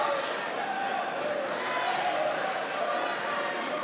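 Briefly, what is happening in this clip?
Dodgeballs bouncing and smacking in a gym, many short impacts, over a constant din of players and spectators shouting, echoing in a large hall.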